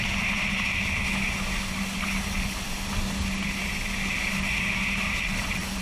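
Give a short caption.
Small motor craft running steadily at speed over open water, its engine a constant drone under rushing spray and wind on the microphone.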